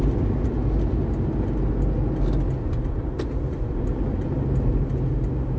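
Car driving along at a steady speed, heard from inside the cabin: a steady low rumble of engine and tyres on the road.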